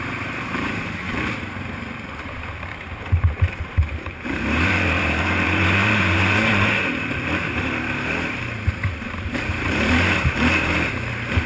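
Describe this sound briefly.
Racing quad (ATV) engine revving up and falling back again and again as it is ridden hard off-road.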